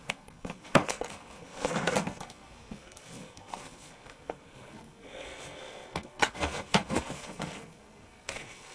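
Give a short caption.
A knife cutting and scraping through a cardboard box: irregular scrapes, rasps and small knocks of blade and hands on cardboard.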